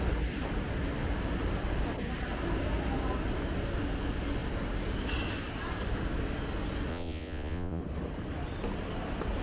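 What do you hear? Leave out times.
Steady low rumble of a moving escalator being ridden down, with a background murmur of voices.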